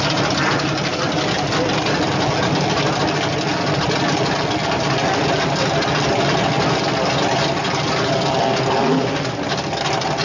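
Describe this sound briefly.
Fox-body Ford Mustang drag cars' engines.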